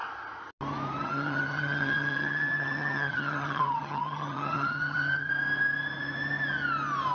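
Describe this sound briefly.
Police car siren wailing, sliding slowly up, down and up again.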